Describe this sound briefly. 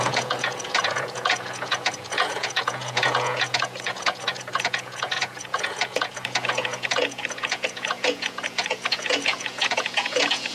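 A room full of clocks ticking at once: many overlapping ticks and tocks from wall, pendulum and novelty clocks at different rates.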